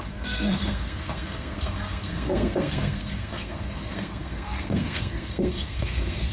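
Live pale chub flapping in a clear plastic basin, giving a handful of short, sharp wet slaps and taps against the plastic spread over several seconds.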